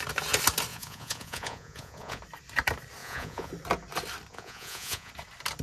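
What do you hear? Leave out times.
Paper banknotes and envelopes being handled and slid into place: irregular rustling and crinkling with small clicks and taps.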